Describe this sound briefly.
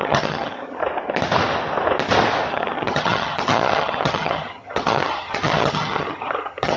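Celtic Fireworks 'Time Lord' firework cake (126 shots, 20 and 25 mm tubes) firing a rapid, continuous string of shots that launch and burst, with a steady crackle between the bangs.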